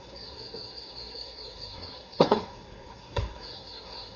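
A fast series of short, high, falling chirps, about five a second, in two runs with a pause between them. About halfway there is a sharp knock, and a softer thud follows a second later, as a drinking glass is set down on the table.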